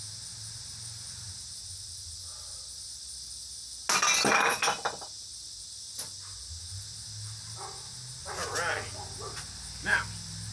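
Two stacked concrete slabs, laid without spacers, breaking under an iron palm strike: one loud crack about three and a half seconds in, then about a second of crumbling and falling concrete. A few small clatters of broken pieces follow, over steady cricket chirring.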